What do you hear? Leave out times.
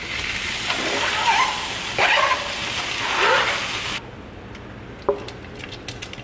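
Kitchen work sounds.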